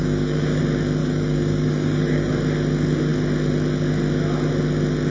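Steady low electrical hum: a constant drone of a few fixed tones that does not change.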